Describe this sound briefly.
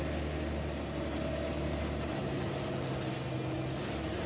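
Mercedes-Benz O345 Türk city bus driving.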